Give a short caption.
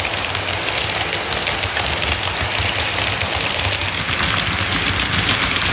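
Märklin H0 model trains running through a station, their wheels rattling over the track in a steady rushing with many fine clicks.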